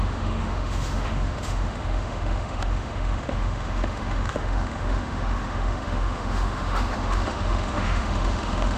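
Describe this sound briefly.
Tractor engine running steadily with a low, pulsing beat.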